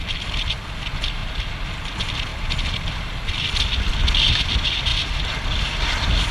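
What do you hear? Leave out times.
Wind buffeting a camera microphone on a fast road-bike descent.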